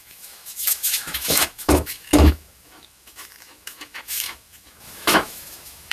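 Axe wedging: a glued wooden wedge is set into the slot of the handle in the axe head's eye. There is some scraping, then two heavy knocks, and from about two-thirds of the way in a fast run of light, ringing hammer taps drives the wedge home.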